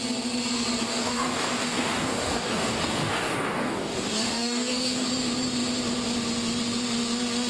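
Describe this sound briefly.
V-tail quadcopter's electric motors and propellers whining steadily, heard from the craft's own camera, the pitch dipping and rising slightly with throttle.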